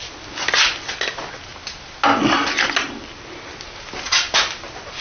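A string of separate clinks, rattles and knocks as the black plastic cooling fan is handled and lifted off the flywheel of a Kawasaki 19 hp mower engine. The louder knocks come about two seconds in and near the end.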